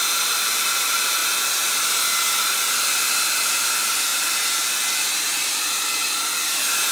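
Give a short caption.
Handheld hair dryer running on its hot setting: a steady rush of blown air with a faint whine, its tone wavering a little as it is swept over damp linen grille cloth to dry and shrink it.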